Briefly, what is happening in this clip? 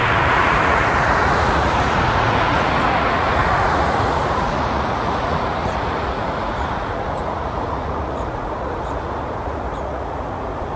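Airbus A380 jet engines heard from afar as the airliner rolls out along the runway after landing.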